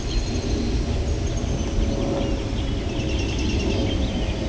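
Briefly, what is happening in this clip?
Open-air lake ambience: a steady low rumble with faint high bird chirps over it.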